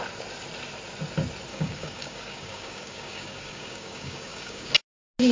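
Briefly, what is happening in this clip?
Beaten eggs sizzling softly in a wok, with a few light clicks.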